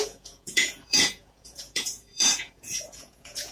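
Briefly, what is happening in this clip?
A metal fork and spoon clinking against a ceramic plate, about half a dozen sharp clinks, with soft eating sounds of noodles between them.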